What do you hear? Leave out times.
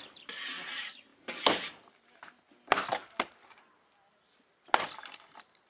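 Dry, weathered wood being snapped and broken apart: a series of sharp, irregular cracks with splintering crackle between them.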